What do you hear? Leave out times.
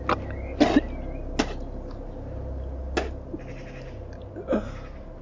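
A man coughing and gasping in pain.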